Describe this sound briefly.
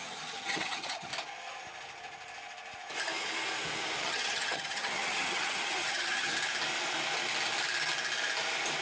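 Several battery-powered 1970s Tomy Karate Robot toys running together: their small motors and plastic gear trains whirring and ratcheting continuously as the robots move.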